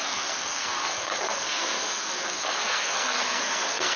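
A steady, high-pitched drone of summer cicadas. Water splashes and sloshes around the polar bear and the floating plastic drum about a second in and again near the end.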